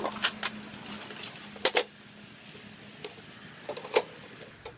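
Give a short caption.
Aluminium folding truck ramps clanking and clicking as they are handled, with a run of sharp metallic clicks and knocks.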